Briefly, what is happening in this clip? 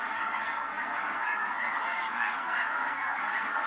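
Large flock of Ross's geese calling all at once, an unbroken chorus of overlapping honks and cackles at a steady level.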